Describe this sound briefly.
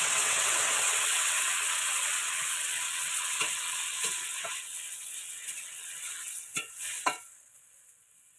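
Vegetables frying in a steel wok.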